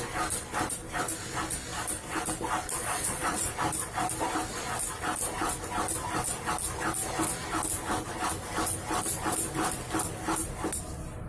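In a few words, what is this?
spatula stirring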